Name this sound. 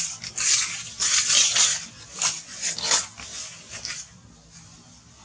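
leaves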